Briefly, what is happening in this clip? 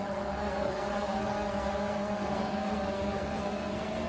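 DJI Phantom 2 quadcopter flying close by, its four motors and propellers giving a steady buzzing hum whose pitch wavers slightly as it manoeuvres.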